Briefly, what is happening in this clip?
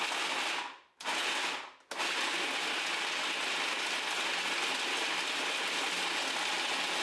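Electric blade grinder chopping chunks of raw coconut meat into grated coconut. It is pulsed in four short bursts.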